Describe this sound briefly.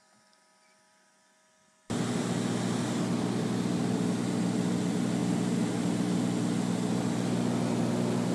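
A few faint clicks over a quiet background.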